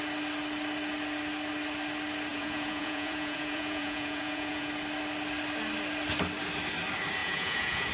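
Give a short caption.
CNC router running with a steady hum and one constant tone.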